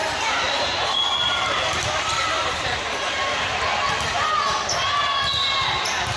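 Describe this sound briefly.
Volleyball game sounds: the ball being struck and bouncing.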